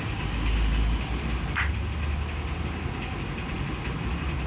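A steady low rumble, with a single sharp click about one and a half seconds in.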